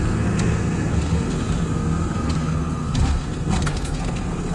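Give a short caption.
Steady engine and road noise heard inside a moving vehicle's cab at highway speed.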